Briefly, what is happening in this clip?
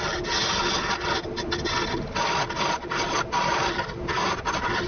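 Hollowing tool cutting inside an ashe juniper vase spinning on a wood lathe: a continuous scraping, shaving sound with many short breaks as the cut eases and bites again, over the lathe's steady hum.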